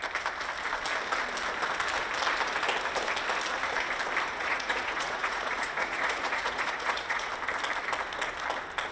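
Audience applauding: many hands clapping, starting all at once and running dense and steady, then thinning to a few scattered claps near the end.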